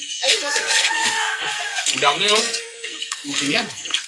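A rooster crowing once, one long drawn-out call starting about half a second in, with people's voices around it.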